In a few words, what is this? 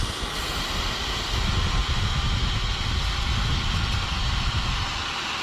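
power saw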